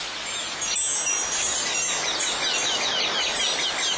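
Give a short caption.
Wind chimes tinkling continuously over a steady background hiss.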